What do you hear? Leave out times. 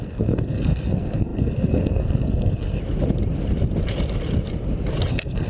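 Downhill mountain bike ridden fast over a rough dirt trail: a constant rumble and rattle of knobby tyres, suspension and chain, buffeted by wind on a helmet-mounted camera, with three sharp knocks as the bike hits bumps.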